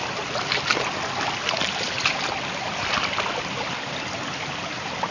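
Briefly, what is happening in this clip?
Shallow spring-fed brook running over gravel and fallen branches: a steady babble of water with many brief little splashes.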